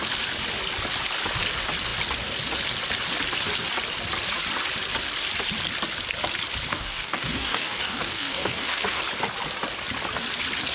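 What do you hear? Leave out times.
Water pouring and splashing steadily from the clay pots of a bullock-driven Persian wheel into its wooden trough.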